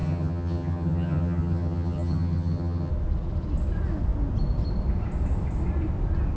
St. Barbara-Klinik Hamm-Heessen, Am Heessener Wald, Hamm, Germany - In the garden of St Barbara
… siting on a bench in the garden of the hospital; right on the edge of the forest; early evening, light is getting dim; an eerie mix of hums from the near by hospital, high flying planes, evening birds and voices in the garden…
… auf einer Bank im Garten des Krankenhauses sitzed; ganz am Rand des Heessener Waldes; Spätsommerabend; Licht schwindet und Geräusche werden lauter; elektrisches Summen der Klinkgebäude, mischt sich unheimlich mit anderen Klängen…